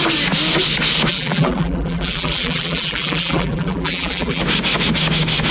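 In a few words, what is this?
sponge scrubbing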